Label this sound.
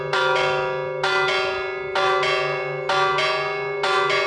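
church bell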